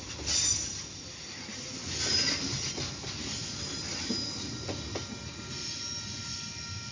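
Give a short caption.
Container freight train's flat wagons rolling past on the rails, wheels squealing and clattering.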